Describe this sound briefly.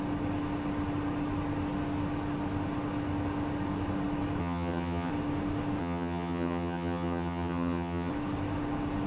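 CNG-powered Nissan Diesel city bus running steadily. Its engine note and road noise carry one strong, unchanging hum that neither rises nor falls.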